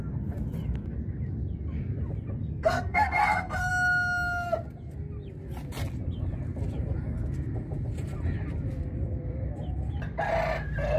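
A chicken calling loudly about three seconds in: a few short choppy notes and then one long held note. A second, shorter call of choppy notes comes near the end, over a steady low background rumble.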